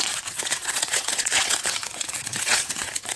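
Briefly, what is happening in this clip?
Foil wrapper of a Topps Chrome trading-card pack being torn open and crinkled by hand.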